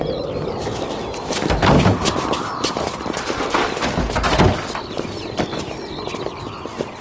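Several people running on a gravel road, a rapid patter of footsteps, with two louder bursts about two and four and a half seconds in.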